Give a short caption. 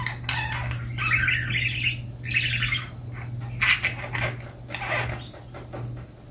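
Budgerigars (parakeets) softly chattering and warbling: irregular runs of quick chirps with small sharp clicks mixed in.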